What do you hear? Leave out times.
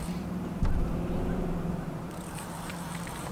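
Fishing reel cranked in spells while a fish pulls against a bent rod.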